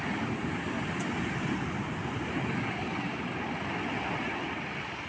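Heavy surf breaking and washing up a sandy beach: a loud, steady rush of water that eases slightly toward the end.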